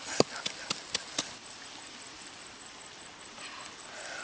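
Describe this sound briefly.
Wood fire crackling under a clay pan of shrimp.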